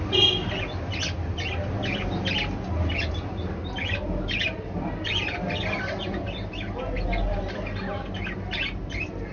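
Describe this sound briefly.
Budgerigars chirping and chattering: many short, high chirps.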